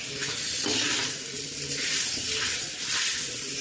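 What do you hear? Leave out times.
Cut green chilies sizzling in hot oil and ground spices in a kadhai while being stirred, with a few scrapes and knocks of a metal slotted spoon against the pan. The chilies have just gone into the fried spice mix for pickle.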